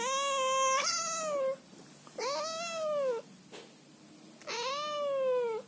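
Scottish Fold cat meowing three times, long drawn-out meows that rise and then fall in pitch, the first jumping higher about a second in. These are annoyed, complaining meows from a cat that does not want to be touched or cuddled.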